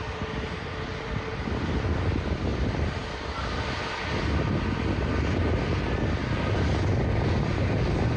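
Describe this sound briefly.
Airbus A380 jet engines running as the four-engined airliner taxis.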